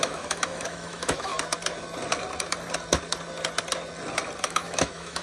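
Toy whack-a-mole game running, with a steady low hum and quick plastic clicking as its moles pop up and drop back. A plastic hammer knocks down on the moles three times, about two seconds apart.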